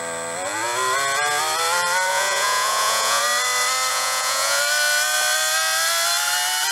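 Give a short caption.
Surpass Rocket V6 17.5T stock-spec brushless RC motor spinning up under test.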